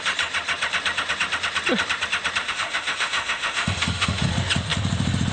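1987 Yamaha FJ1200's inline four being cranked on the electric starter, a fast, even churning, then starting to fire unevenly about three and a half seconds in. The fuel still carries water and rust from the tank, which makes it slow to start and run rough.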